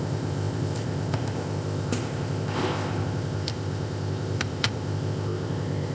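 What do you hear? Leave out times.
Steady electrical hum: a low buzz with a ladder of even overtones, unchanging throughout, with a few light clicks and taps scattered through it.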